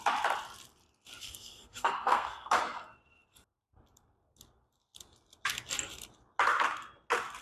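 Lenovo V14 G3 laptop's plastic bottom cover being pried off with a plastic pry tool: a string of short snapping and scraping sounds as the cover's clips pop loose along its edge, the loudest a little past the middle.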